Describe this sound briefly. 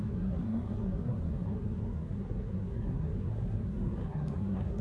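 Steady low road and engine noise of a car driving at speed, heard from inside the cabin.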